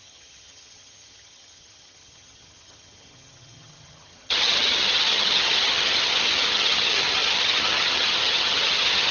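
Waterfall pouring, a loud steady rush of falling water that starts suddenly about four and a half seconds in. Before it there is only a faint hiss with a faint rising hum.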